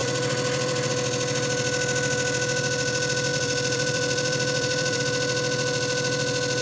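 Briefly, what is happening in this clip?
JFJ Easy Pro disc repair machine running its cycle: a steady motor hum with a constant mid-pitched whine over it.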